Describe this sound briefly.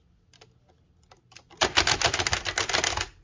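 Bennett type-cylinder typewriter typed at speed.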